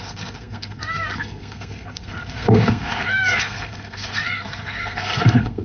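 Young kitten mewing, about five short, thin, high mews that rise and fall in pitch, with a sharp thump about halfway through, the loudest sound, and a softer knock near the end.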